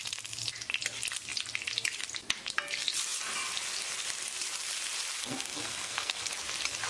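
Whole spices crackling and spitting in hot oil in a kadai, then, about three seconds in, a louder steady sizzle as sliced onions hit the oil and are stirred with a metal spatula.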